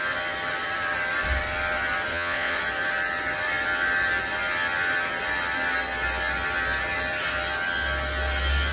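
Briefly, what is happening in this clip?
Cordless dog grooming clippers fitted with a 16 mm comb attachment, running with a steady electric buzz as they are worked through a puppy's coat.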